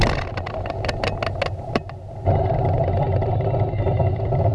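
Underwater explosion of a 40,000-pound charge: a sudden loud onset and a run of sharp cracks over the first two seconds, then a loud, deep, steady rumble from about two and a half seconds in.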